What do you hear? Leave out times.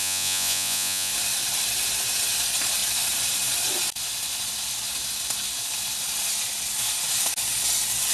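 Chicken leg quarters sizzling in hot oil in a skillet as they sear, with a few sharp clicks of metal tongs against the pan.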